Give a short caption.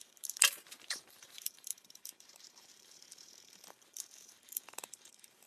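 Hand driver fastening the bolts that hold a plastic motorcycle front fender to the lower triple clamp: scattered light clicks of the tool on the bolts and rattling of the plastic fender.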